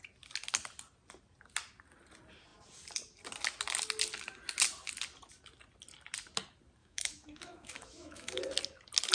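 Thin plastic candy wrappers crinkling and tearing as twisted candy sticks are unwrapped by hand, in irregular soft crackles.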